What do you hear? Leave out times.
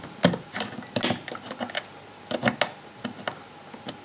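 Steel lock picks clicking and scraping inside an old ERA two-lever padlock as the levers are lifted and the bolt is pushed back to pick the lock closed. The clicks are small, irregular and come in scattered clusters.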